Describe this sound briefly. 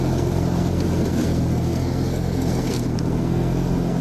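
Lawn tractor's 18-horsepower twin-cylinder engine running steadily with the mower blades engaged, cutting through weeds and brush. A few short knocks come through, with the engine note dipping slightly after them.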